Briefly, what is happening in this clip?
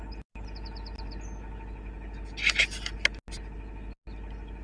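A steady low engine hum.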